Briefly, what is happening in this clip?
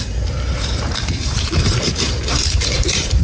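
A fillet knife slicing along the back of a barrelfish, making soft scraping and cutting strokes through the skin and flesh over the rib cage.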